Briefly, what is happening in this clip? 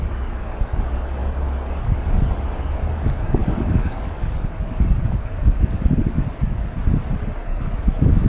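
City street ambience: car traffic going by and gusts of wind rumbling on the microphone.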